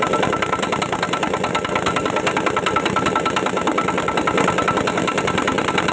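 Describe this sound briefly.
An engine runs steadily and loudly.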